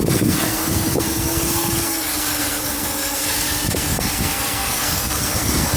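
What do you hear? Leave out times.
Dragonfly KK13 quadcopter's brushless motors and propellers buzzing in flight, the pitch wavering as it holds position and manoeuvres.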